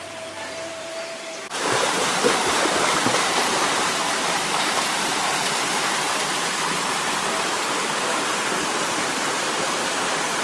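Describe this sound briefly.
Water pouring and splashing from a kiddie pool's play fountains.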